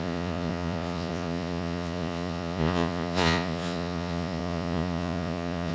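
Kitchenware clinking: a couple of sharp clinks about three seconds in and another near the end, as a bowl and spoon are set down by the sink, over the steady background noise of a pot of chicken broth simmering on the hob.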